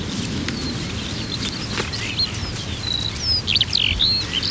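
Birds chirping: a string of short whistled notes gliding up and down, mostly in the second half, over a steady low outdoor noise.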